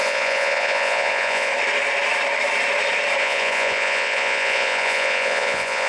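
The motor and gearing driving a scale-model rotorcraft's spinning rotor, running with a steady mechanical whir.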